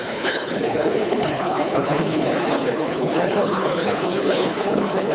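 Many people talking at once in a large hall: a steady hubbub of overlapping voices with no single speaker standing out.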